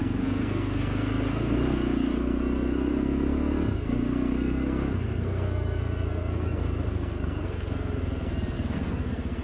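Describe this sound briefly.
Off-road motorcycle engine running under the rider, heard from on board. The revs rise and fall, with brief throttle-offs several times.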